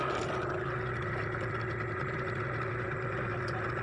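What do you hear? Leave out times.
Small tiller-steered outboard motor running at a steady speed, propelling the boat.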